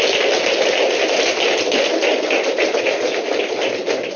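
Audience applauding: a dense patter of many hands clapping that gradually fades toward the end.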